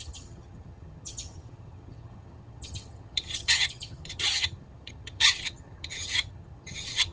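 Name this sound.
hand file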